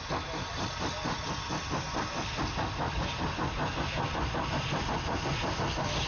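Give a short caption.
Small saddle-tank steam locomotive, LMS 11243, an L&Y 'Pug', working with a brake van. Its regular exhaust chuffs grow louder as it approaches.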